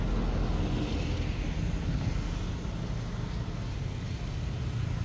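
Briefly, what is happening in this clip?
Steady low rumble of road traffic.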